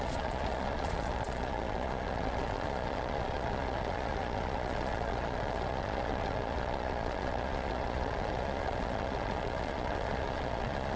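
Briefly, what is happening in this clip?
The T-150K tractor's YaMZ-236 V6 diesel running steadily.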